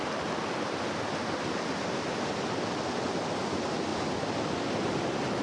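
River rapids rushing over rock ledges: a loud, steady rush of white water that starts suddenly.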